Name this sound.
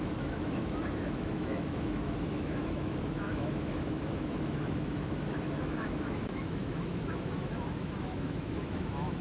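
airliner cabin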